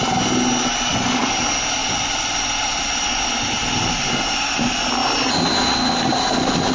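Cordless drill running steadily with a paddle mixer, churning two-part epoxy resin and hardener in a bucket. Its motor whine drops in pitch and grows a little louder about five seconds in.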